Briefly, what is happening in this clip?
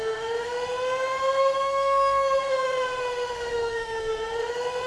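Elektror S3B high-tone motor siren, an old factory air-raid siren, wailing.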